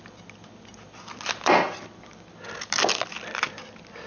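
Chef's knife cutting the hard core out of a white cabbage on a wooden cutting board: two sharp cuts about a second apart, the second followed by a few lighter taps.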